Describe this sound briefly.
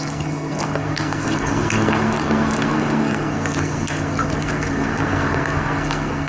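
A person chewing and biting food close to the microphone, with many small wet mouth clicks, over a steady low hum.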